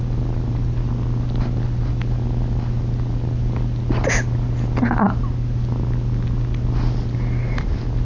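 Kitten purring steadily while suckling on a person's chin as if nursing, with two brief louder noises about three and a half and four and a half seconds in.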